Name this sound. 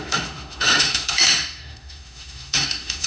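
putty knife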